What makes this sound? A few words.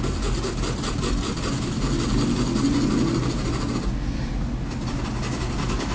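pastel pencil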